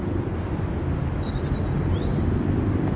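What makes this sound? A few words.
road traffic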